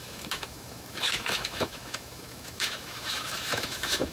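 Picture book being handled and opened: faint paper rustles and a few soft clicks, the loudest about a second and a quarter in and again near three seconds.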